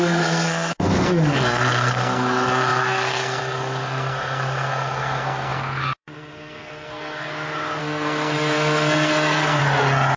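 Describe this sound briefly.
BMW E46 rally car's engine being driven hard, revs rising and falling through gear changes, with some tyre squeal. It comes in several short passes, each cut off suddenly.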